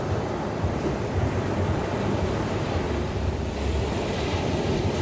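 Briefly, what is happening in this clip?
Ocean surf breaking and washing up the shore.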